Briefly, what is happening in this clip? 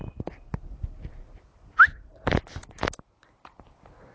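A run of sharp knocks and scuffs.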